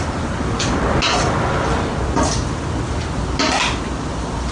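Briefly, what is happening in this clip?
Plastic squeeze bottle of mayonnaise squirting onto a bowl of salad.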